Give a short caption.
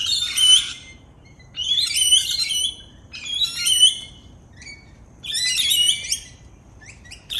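A flock of rainbow lorikeets giving harsh, screeching calls in short bursts, one after another.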